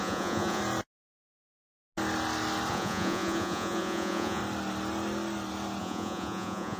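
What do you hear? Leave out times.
Mud-bog pickup truck engine running hard at high revs through a water-filled mud hole, its pitch sagging and climbing under a loud wash of noise.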